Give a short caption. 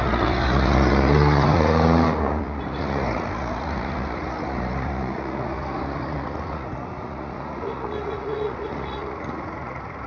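Street traffic of passing motor vehicles.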